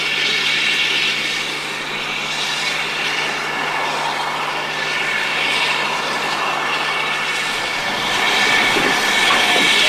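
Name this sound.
steam locomotive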